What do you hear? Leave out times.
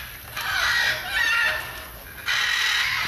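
Macaws squawking.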